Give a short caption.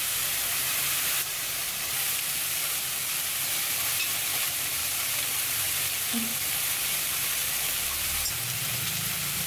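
Cubes of hanwoo beef and green onions sizzling steadily on an electric grill pan, with a few faint clicks.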